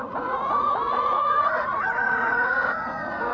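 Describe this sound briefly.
A flock of chickens calling, with many drawn-out calls overlapping.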